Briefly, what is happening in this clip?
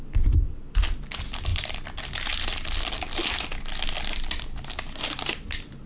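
A few low knocks of cards and hands against the desk.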